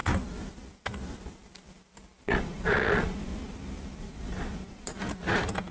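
A few faint, isolated computer keyboard and mouse clicks, the sharpest about two and a half seconds in.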